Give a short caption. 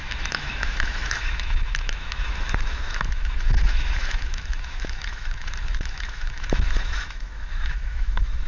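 Wind buffeting the microphone of a camera riding downhill, over the hiss and scrape of a rider's edges on packed snow, with many sharp clicks and knocks as the camera jolts over the bumps.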